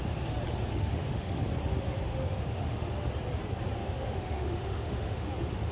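Steady low rumble of city traffic: vehicles running along a busy street.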